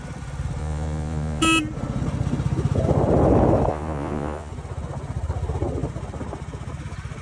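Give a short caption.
Royal Enfield Classic 350's single-cylinder engine running at cruising speed with its low, steady thump, under rushing road and wind noise.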